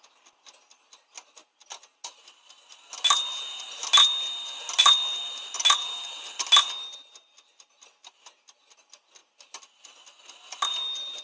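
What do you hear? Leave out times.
Tupman carriage clock striking on its bells.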